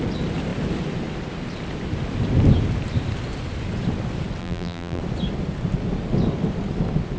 First time I record here. It was raining so i catched the opportunity to make an audio clip